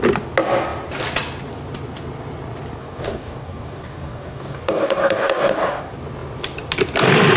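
Roasted vegetable pieces knocked off a spatula into a plastic food processor bowl, then a quick run of sharp plastic clicks as the lid and pusher are fitted. About a second before the end, the Cuisinart food processor's motor starts and runs steadily, pureeing the vegetables.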